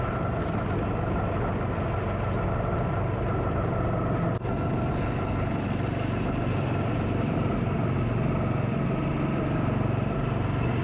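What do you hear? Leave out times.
Go-kart engine running at a steady speed with the kart under way, heard from the driver's seat; its pitch stays nearly level throughout.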